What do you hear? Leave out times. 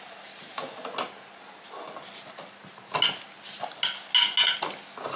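Steel tube with a freshly tapped internal thread being screwed by hand onto a threaded steel bar.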